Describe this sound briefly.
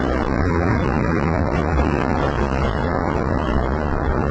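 Small waves breaking and washing up on a sandy beach.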